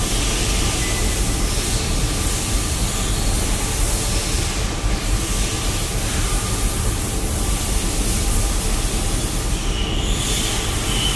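Steady machine-shop background noise: a constant hiss over a low hum, with faint steady tones, from machinery running nearby.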